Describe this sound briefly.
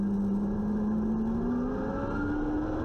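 Engine of a winged Restrictor-class dirt-track sprint car, heard from the cockpit, running hard over constant loud road noise.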